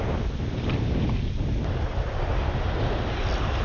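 Wind buffeting the microphone over the steady wash of breaking surf.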